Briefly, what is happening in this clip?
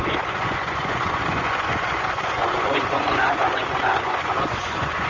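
Window-type air conditioner running, its fan and compressor making a steady noise; its faulty thermostat keeps it from cycling off, so the coil ices over.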